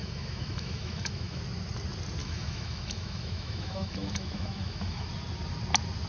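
Outdoor ambience: a steady low rumble and a steady high insect drone, broken by a few sharp clicks, the loudest about six seconds in.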